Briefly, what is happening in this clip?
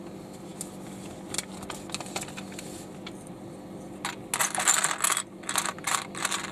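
LEGO plastic bricks clicking and clattering as they are handled, picked from a loose pile and pressed together, in several short flurries with quieter gaps between. A steady low hum runs underneath.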